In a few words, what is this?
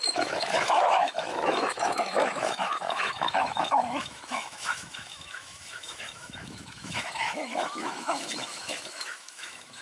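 dog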